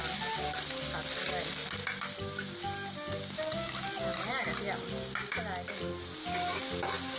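Minced garlic sizzling in hot oil in a wok, the sizzle starting suddenly as it is poured in. A metal spatula stirs it, with scattered clicks and scrapes against the wok.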